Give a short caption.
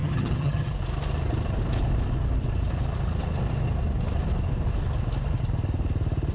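Enduro dirt bike engine running hard along a rough trail, its pitch rising and falling as the throttle is worked. Rattling from the bike runs underneath, with a heavy rumble on the microphone.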